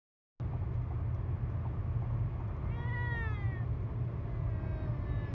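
Steady road and engine noise inside a car cruising on a highway, starting about half a second in. About three seconds in comes a short, high-pitched cry that rises and falls, and a fainter one near the end.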